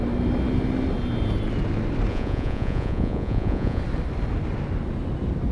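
Yamaha FZ V2's single-cylinder engine running at a steady cruise, under heavy wind rush on the action camera's microphone.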